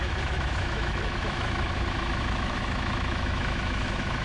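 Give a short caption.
Off-road 4x4's engine idling with a steady, low engine note.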